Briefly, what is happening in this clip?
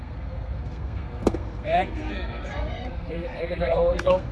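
Open-air ballpark ambience: distant voices calling out across the field over a low steady rumble, with a few sharp claps.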